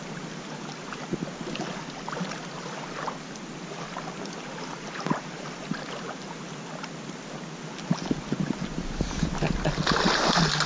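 Small waves lapping faintly at the shore, then, about nine or ten seconds in, a hooked brook trout splashing and thrashing at the surface in shallow water, much louder than the lapping.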